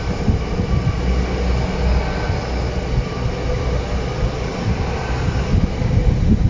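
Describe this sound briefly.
Long diesel passenger train of two coupled units passing with a steady low engine and wheel rumble and a steady drone underneath. It is likely a bi-mode Intercity Express Train running on its underfloor diesel engines.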